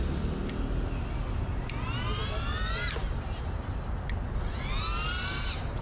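FPV quadcopter's motors whining, rising in pitch twice as the throttle is pushed up, each rise cut off sharply. A steady low rumble runs underneath.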